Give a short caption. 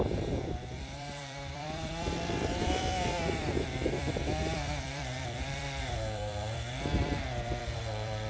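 Gas chainsaw running as it cuts into a standing tree's trunk, its engine pitch sagging and rising under load.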